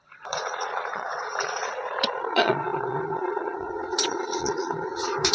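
Ropa bhaji greens cooking in a covered steel kadai on a gas stove: a steady hiss that starts about half a second in and settles into a steadier hum, with a few light metallic clicks from the steel lid.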